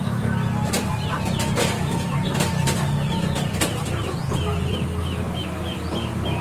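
Birds chirping: a quick run of short, high chirps, about three a second, in the last few seconds, with a few sharp clicks or wing flaps earlier, over a steady low hum.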